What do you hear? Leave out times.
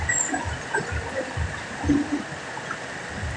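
Steady rush of a wide, fast river, with wind buffeting the microphone in low gusts and a few faint high chirps.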